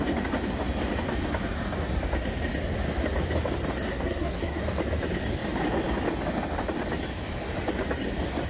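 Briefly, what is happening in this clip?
Freight cars of a fast-moving train passing close by: covered hoppers, boxcars and tank cars with steel wheels running over the rails. The rumble is steady and loud, with a few brief high-pitched flares.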